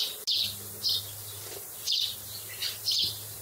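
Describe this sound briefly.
Sparrows chirping.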